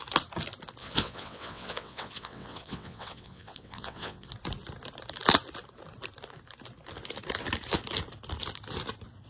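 Clear plastic wrapping crinkling and crackling as hands unwrap a small cardboard toy box, in irregular bursts with one louder sharp crackle about five and a half seconds in; the crinkling stops near the end.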